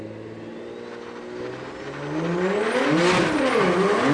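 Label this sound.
car engine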